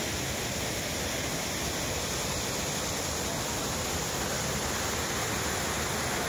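Water gushing out of a dam's outlet tunnel in a powerful jet, down a concrete chute and churning in the pool below. It is a loud, steady rush of water and spray.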